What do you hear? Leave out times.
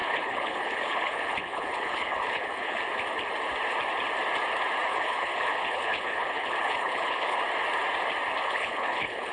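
A rain shower falling on a house roof: a steady, dense patter of drops.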